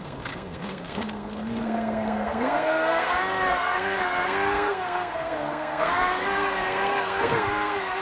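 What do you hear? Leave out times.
A Speedcar Xtreme race car's high-revving engine, heard from inside the cockpit.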